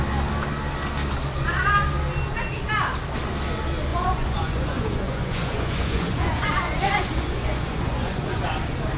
traditional markets, vendors selling sound
Sicun Rd, 后里-第一公有零售市場, 22 January